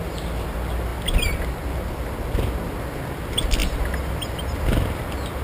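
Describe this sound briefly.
Short, high chirps of European goldfinches, scattered singly and in small clusters, over a steady low background rumble.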